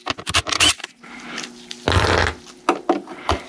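Handling noise from tools and hands working the screwed-on horn plate of a speaker cabinet: a quick run of sharp clicks, then one loud scrape or knock about two seconds in, followed by a few single ticks.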